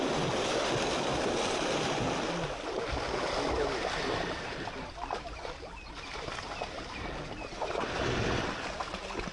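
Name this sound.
water splashing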